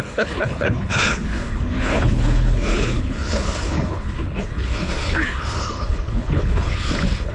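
A woman grunting and breathing hard in short rhythmic bursts, about four a second, with the effort of cranking a fishing reel against a fish. The bursts stop after about a second and a half, leaving a softer hiss with a low rumble.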